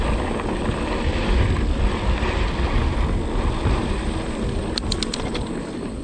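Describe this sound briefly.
Wind rumbling across a handlebar-mounted action camera's microphone as a mountain bike rolls along a dirt singletrack, mixed with tyre and trail noise.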